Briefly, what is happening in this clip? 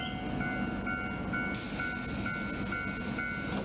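JR Hokkaido 721 series electric train at a station platform.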